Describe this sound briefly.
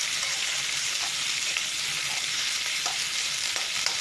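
Boiled potato pieces, green peas and peanuts frying in oil in a kadhai, with a steady sizzle, while a steel spoon stirs them, clicking and scraping against the pan at irregular moments.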